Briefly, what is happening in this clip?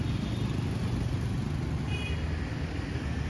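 Steady city street traffic: a continuous wash of motorbike and car engines and tyre noise passing close by.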